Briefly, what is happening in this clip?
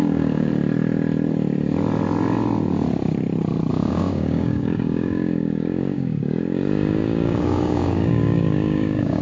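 Yamaha dirt bike's engine revving up and down again and again in short throttle blips while it is ridden slowly down a rough dirt trail.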